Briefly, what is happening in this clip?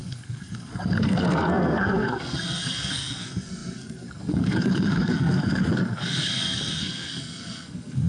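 Scuba diver breathing through a regulator underwater.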